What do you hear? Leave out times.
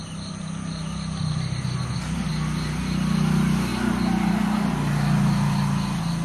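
Insects trilling steadily in a fast pulse.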